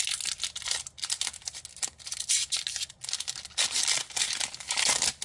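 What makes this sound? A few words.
foil wrapper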